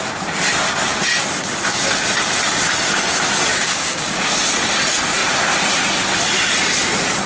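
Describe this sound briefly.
CNC fiber laser cutting head cutting sheet metal: a steady hiss from the assist-gas jet blowing through the cut.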